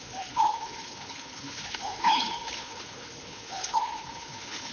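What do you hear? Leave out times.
A bird calling over and over.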